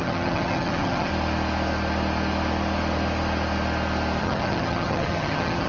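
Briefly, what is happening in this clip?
Honda EU2000i inverter generator's small single-cylinder four-stroke engine running steadily, now putting out power after a broken inverter output wire was repaired.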